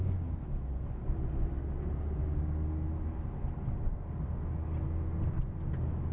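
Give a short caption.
Engine and road noise of a 2017 Mazda Miata RF, heard from inside the cabin, with its 2.0-litre four-cylinder running at a steady low drone as the car cruises.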